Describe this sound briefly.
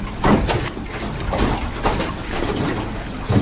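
Small boat under way at trolling speed, its outboard motor running with a steady low rumble, while water splashes against the hull and wind buffets the microphone in irregular gusts.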